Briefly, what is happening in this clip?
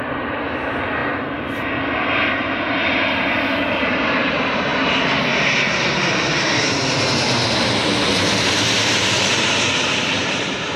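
Airbus A350's Rolls-Royce Trent XWB jet engines on approach with landing gear down, passing low overhead.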